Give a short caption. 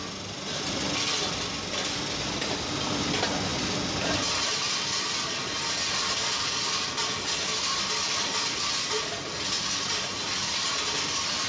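Canning production line running.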